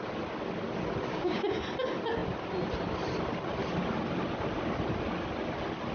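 Steady rushing background noise, with a few brief faint vocal sounds about a second and a half to two and a half seconds in.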